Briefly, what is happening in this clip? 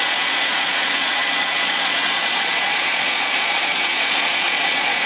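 Revlon hand-held hair dryer switched on and running steadily, a rush of air with a faint whine, blowing on a metal eyelash curler to heat it.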